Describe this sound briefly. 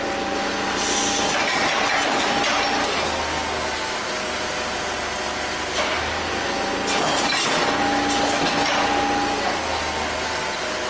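Forklift engine running, with loud rattling and clanking several times as the lathe hanging from its forks in chains is shaken for a drop test of the hanger.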